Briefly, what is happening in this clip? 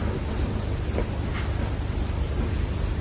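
Pet-store feeder crickets chirping continuously, a steady high-pitched pulsing chirp that never lets up; loud enough to keep the owner awake at night.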